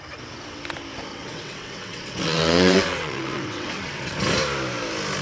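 Kawasaki KX125 two-stroke dirt bike engine revving up and down as it rides the hillclimb, with the loudest rev about two and a half seconds in, falling away in pitch.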